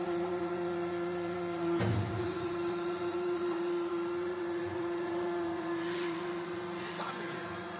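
Hydraulic briquette press's power unit running: a steady pump whine over an even hum. About one and a half seconds in there is a knock and a brief swell in the low hum.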